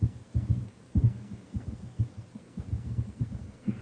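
Typing on a laptop keyboard, the keystrokes picked up as irregular dull low thumps through the lectern microphone, several a second.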